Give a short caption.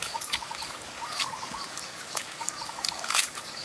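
Close-up eating sounds: a man chewing, lip-smacking and sucking his fingers, as a run of sharp wet clicks and smacks. Birds call behind it.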